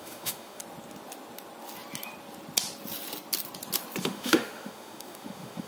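Scattered small clicks and light rustling as a strip of rhinestone mesh (manta de strass) is handled and trimmed, with small clusters of clicks about two and a half and four seconds in.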